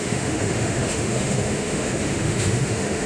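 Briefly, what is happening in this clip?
Water rushing steadily along a small open channel, with a few faint clicks.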